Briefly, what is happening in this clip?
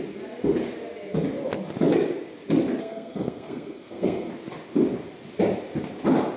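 Footsteps on wooden floorboards: irregular knocks and thuds of shoes on the planks, over people talking in a room.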